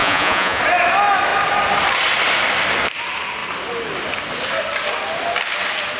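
Ice hockey in an echoing arena: a few sharp cracks of sticks and puck, over a steady wash of rink noise, with short shouts from players or spectators. The sound changes abruptly about halfway through.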